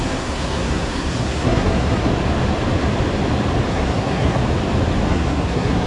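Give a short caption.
Waterfall pouring into a rock plunge pool.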